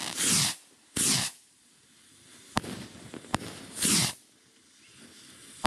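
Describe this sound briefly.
Bottle rockets launching in quick succession from a rack.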